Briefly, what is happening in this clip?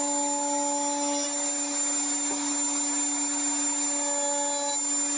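Router table running at high speed with a steady whine and high whistle, as a wooden block is fed by hand along the spinning bit to shape its edge; the pitch shifts slightly now and then as the bit cuts.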